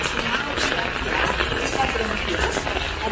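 Footsteps crunching on a wet gravel path, an irregular run of short crunches over a low steady rumble.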